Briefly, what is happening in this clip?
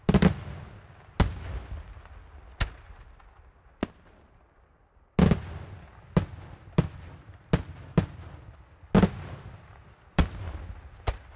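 Daytime aerial fireworks shells bursting in a rapid, irregular series of loud bangs, each echoing and fading.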